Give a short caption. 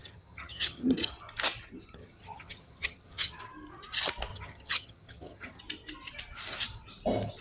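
A knife scraping and tearing the dry, papery skin off a red onion.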